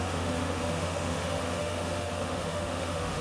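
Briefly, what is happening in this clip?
Deutz-Fahr M 1202 E combine harvester's diesel engine running steadily while harvesting, growing gradually fainter as the machine moves away.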